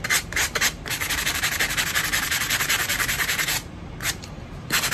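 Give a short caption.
Abrasive sanding block scrubbed back and forth over the steel blade of a carving tool, scouring off rust residue. A few separate strokes.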